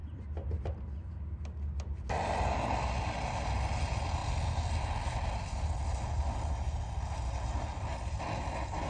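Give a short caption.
Brazing torch running with a steady loud hiss.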